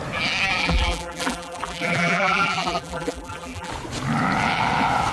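Goats bleating: three long, wavering calls a second or so apart, with a couple of short knocks between the first two.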